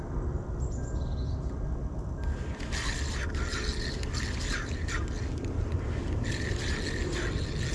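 Spinning reel being cranked to retrieve a lure, its gears whirring in spells from about two and a half seconds in.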